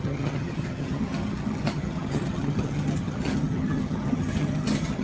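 Loud, steady low rumble on a handheld camera's microphone, carried along while walking, over the general noise of a busy pedestrian street, with a couple of short clicks.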